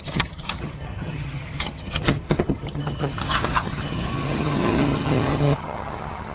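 Keys rattling in a Volkswagen's ignition, then the car's engine running and climbing in pitch as it pulls away and accelerates. The engine sound cuts off abruptly near the end, leaving a steady, quieter outdoor background.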